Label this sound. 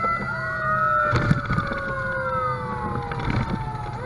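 siren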